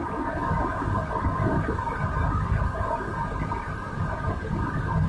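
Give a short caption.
Marker pen writing on a whiteboard, faint and irregular strokes, over a steady faint electrical hum in the room.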